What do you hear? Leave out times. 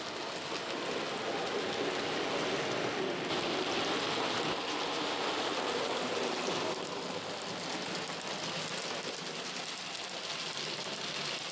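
N gauge model train running on the layout's track, its small motor whirring and wheels clattering steadily.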